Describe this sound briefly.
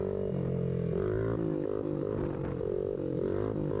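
Honda 50 mini bike's 49cc single-cylinder four-stroke engine running as it rides along.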